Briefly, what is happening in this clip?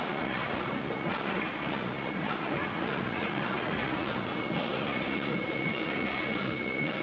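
LTRG-160 high-speed soft tube filling and sealing machine running: a steady, dense mechanical clatter from its rotary turntable and tube holders.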